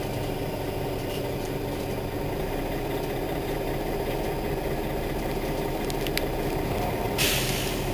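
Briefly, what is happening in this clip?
Mercedes-Benz Citaro city bus engine running.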